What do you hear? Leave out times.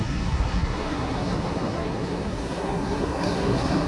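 Ocean surf breaking and washing up the beach, with steady wind buffeting the microphone.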